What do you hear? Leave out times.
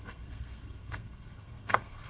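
A sketchbook page being turned by hand.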